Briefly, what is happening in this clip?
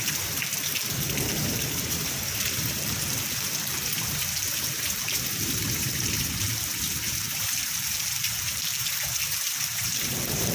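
Heavy rain falling steadily, a dense even hiss.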